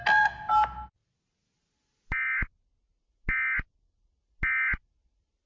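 A quick run of touch-tone (DTMF) beeps, then three short, identical bursts of EAS end-of-message data tones about a second apart, closing the alert.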